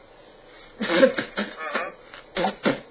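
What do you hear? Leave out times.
A man's unintelligible mumbling in short broken bursts, no words to be made out.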